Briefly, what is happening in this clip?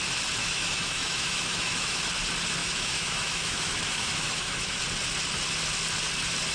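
Honda Freeway 250 cc scooter running at a steady speed, heard from on board, with a steady rushing noise over the engine's even hum.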